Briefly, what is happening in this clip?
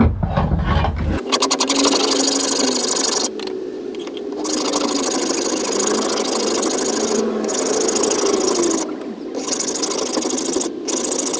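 Hand file scraping along the edge of a small wooden part, cutting a chamfer.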